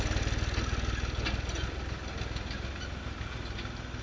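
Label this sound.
tractor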